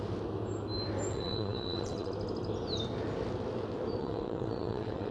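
Steady hum of a honeybee colony around an open hive while frames are lifted out. Birds chirp faintly over it, with a quick trill and a falling whistle near the middle.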